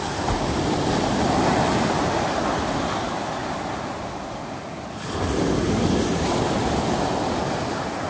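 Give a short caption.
Small sea waves breaking and washing up a sand-and-pebble beach, heard as a steady surf that swells and fades.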